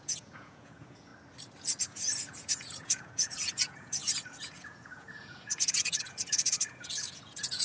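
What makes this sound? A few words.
animal calls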